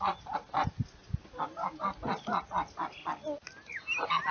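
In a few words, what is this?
goose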